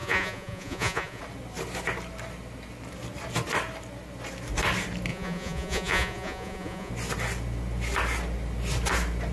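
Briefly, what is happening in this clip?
Kitchen knife slicing a tomato on a plastic cutting board.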